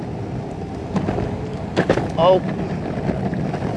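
Electric skateboard's 105 mm hybrid wheels rolling over a rough, grooved concrete path: a steady rumble with sharp knocks as the wheels cross the grooves, the loudest about two seconds in.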